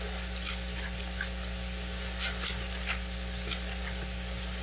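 Thin Bible pages being leafed through by hand: about half a dozen short, soft paper rustles and flicks at irregular intervals, over a steady low room hum.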